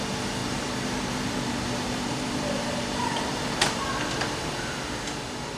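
A DB class 426 electric multiple unit standing at the platform, humming steadily with several held tones. A sharp click comes a little under four seconds in, followed by a few fainter ticks.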